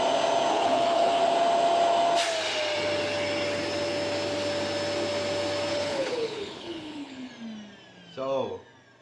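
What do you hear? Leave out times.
2100-watt Electrolux UltraFlex canister vacuum cleaner motor running with a steady whine.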